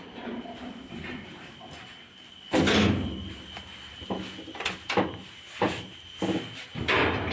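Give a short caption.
KMZ passenger lift (2007).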